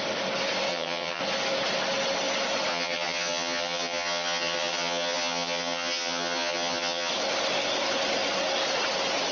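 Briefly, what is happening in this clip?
Passenger train running, heard through an open carriage window: a steady noise of the carriage and its wheels on the track mixed with rushing air.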